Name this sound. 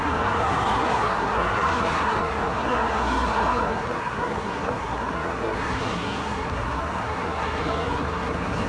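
diesel engine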